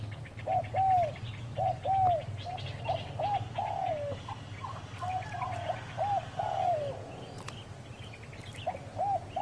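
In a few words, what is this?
dove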